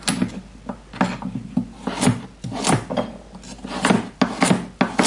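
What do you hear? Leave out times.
Kitchen knife chopping a carrot on a cutting board.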